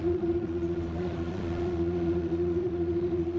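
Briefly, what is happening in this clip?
Ferry's engines running under way: a steady loud hum with a pulsing beat.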